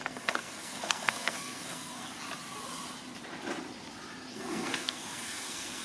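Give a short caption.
Plastic snack packet crinkling as a baby macaque handles it.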